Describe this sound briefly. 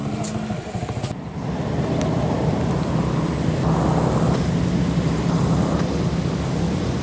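A motor vehicle's engine running close by.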